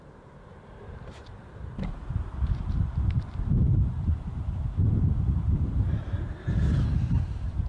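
Wind buffeting the microphone in uneven gusts, a low rumble that starts about two seconds in and swells loudest around the middle and again near the end, with a few faint clicks.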